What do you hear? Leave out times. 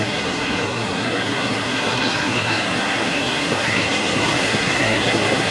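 Double-stack intermodal freight train rolling past.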